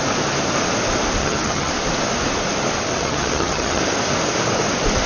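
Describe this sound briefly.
Steady rushing noise picked up by a trail camera's microphone.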